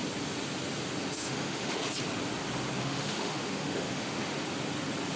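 Pencil tire gauge pressed onto a tire's valve stem, giving two short, high hisses of escaping air about one and a half seconds in, over a steady background hiss.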